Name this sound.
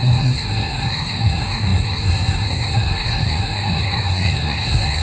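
insects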